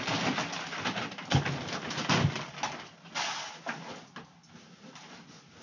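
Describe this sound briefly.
Grain feed pours from a feed bag into a plastic drum.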